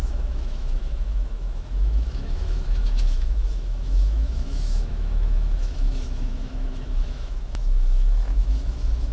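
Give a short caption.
Jeep Wrangler driving slowly over an off-road trail, heard from its hood: a steady, heavy low rumble with the engine note rising and falling as the throttle changes.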